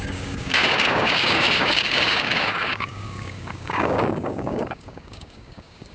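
Wind buffeting the camera microphone of a moving motorcycle in two loud stretches, over the steady hum of the bike's engine. It drops much quieter about five seconds in as the motorcycle slows.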